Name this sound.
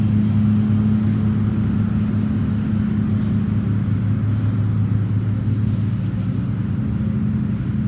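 machine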